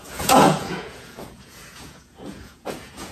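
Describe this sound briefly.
Blows landing in a staged wrestling fight: about half a dozen sharp smacks and thumps of fists and bodies.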